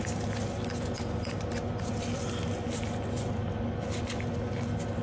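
A few light clicks and taps as nail-stamping tools are handled: a polish bottle and a clear silicone stamper worked over a metal stamping plate. A faint steady electrical hum lies beneath.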